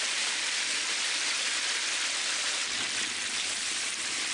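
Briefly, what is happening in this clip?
Chicken pieces deep-frying in hot oil in a cast-iron cauldron, with a steady, even sizzle and crackle of bubbling oil.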